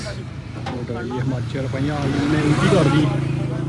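Men's voices talking in the background, over a steady low engine hum.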